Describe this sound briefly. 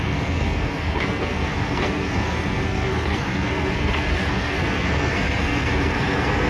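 Indian Railways passenger train of blue coaches running past on the next track.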